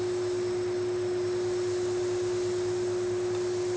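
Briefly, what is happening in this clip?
A steady, unchanging pure tone throughout.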